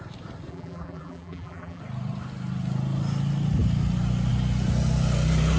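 A motor vehicle's engine running steadily, growing louder from about halfway through as it comes close.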